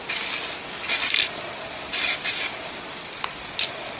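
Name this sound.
spray can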